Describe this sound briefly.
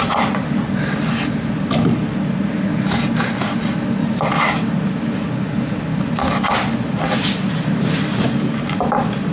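Kitchen knife slicing limes.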